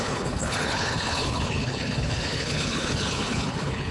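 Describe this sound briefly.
Traxxas X-Maxx electric RC monster truck's brushless motor whining, rising and falling in pitch as it speeds up and slows down, over a steady low rumble.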